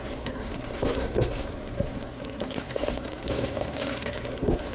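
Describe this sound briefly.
Plastic shrink wrap on a sealed jersey box crinkling as it is handled and unwrapped, with a few sharp clicks.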